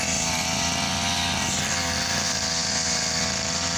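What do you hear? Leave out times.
Backpack brush cutter's small petrol engine running under load while its blade cuts grass, the pitch wavering with the throttle.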